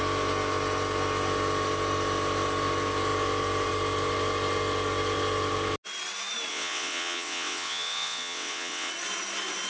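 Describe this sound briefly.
Electric power tools working wood, in three cut-together passages.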